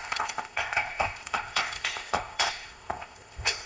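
Ginkgo nuts stir-fried in oil in a nonstick frying pan, pushed about with a wooden spatula: light clicks and knocks a few times a second as the nuts roll against the pan, over a faint sizzle, with a louder knock near the end.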